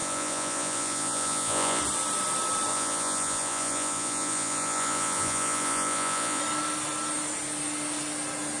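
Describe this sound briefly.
Hoover Turbomaster U5078 upright vacuum cleaner running with a steady motor hum and whine.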